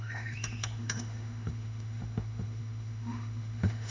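Guinea pigs in their enclosure: a short rising squeak near the start, then scattered light clicks and taps, with a sharper knock near the end. A steady low hum lies under it all.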